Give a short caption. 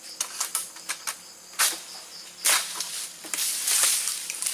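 Insects shrilling steadily with a fast regular pulse, over sharp clicks, knocks and rustling bursts from a long-handled oil palm harvesting sickle (egrek) working against the palm's fronds and fruit bunch.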